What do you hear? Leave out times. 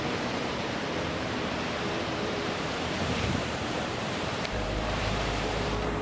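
Sea surf breaking and washing over rocks, a steady dense wash of water noise.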